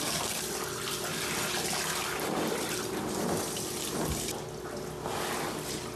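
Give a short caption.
Tap water running into a laundry sink, splashing as clothes are rinsed by hand under the stream.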